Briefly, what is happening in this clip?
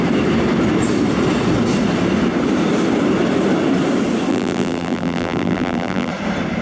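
Long electric-hauled freight train of covered wagons rolling past, a dense steady rumble of wheels on rail joints with brief high wheel squeals on the curve.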